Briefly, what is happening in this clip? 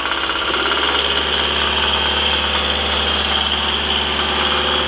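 Rebuilt Mazdaspeed Protege turbocharged 2.0-litre four-cylinder engine idling steadily, with its number one cylinder's plug wire pulled to check for a rod knock behind a rattling the owner hears when it is given gas.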